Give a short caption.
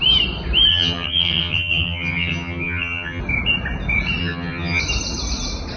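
Several woodland songbirds singing at once, unseen in the canopy: repeated chirping phrases and quick high trills overlapping one another.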